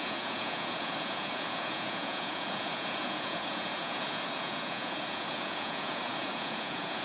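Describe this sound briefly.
South Umpqua River waterfall, water pouring over a wide sloping bedrock ledge: a steady, unbroken rush of falling and running water.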